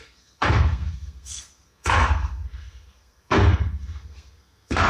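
Four heavy foot stamps on an exercise mat over a wooden floor, one with each step, evenly spaced about a second and a half apart.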